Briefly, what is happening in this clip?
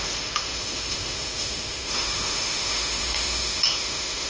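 Marinade-topped cockles in their half shells sizzling on a wire rack over hot charcoal as basting marinade is spooned onto them.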